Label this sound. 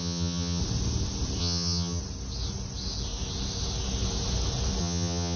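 cicada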